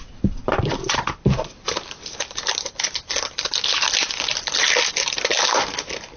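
A foil trading-card pack wrapper being torn open and crinkled in the hands. It makes a dense run of small crackles, loudest about three and a half to five and a half seconds in.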